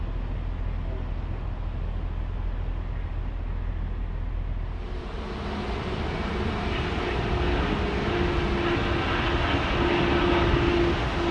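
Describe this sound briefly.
A steady low rumble.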